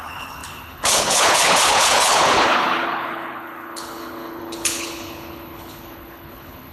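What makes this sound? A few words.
pistol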